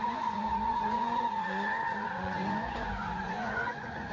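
Drift cars sliding sideways: tyres squealing in a steady high squeal, with the engines revving hard, their pitch rising and falling as the drivers work the throttle.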